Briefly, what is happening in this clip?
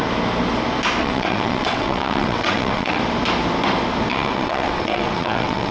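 Juggling clubs smacking into the hands as they are caught, a sharp knock at each catch.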